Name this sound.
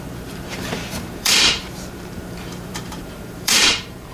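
air rifle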